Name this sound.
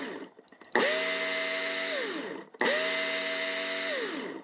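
knife sharpener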